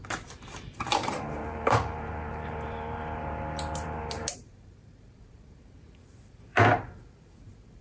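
Small clicks and knocks of skincare bottles being handled on a hard surface, with a steady buzzing hum for about three seconds. One louder knock comes near the end, like a bottle being set down.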